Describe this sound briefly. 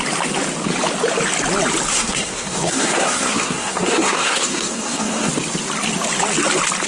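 Rubber wading boots sloshing and splashing through shallow water and flattened reeds, with grass and reeds rustling against the inflatable boat as it is led along, and wind on the microphone.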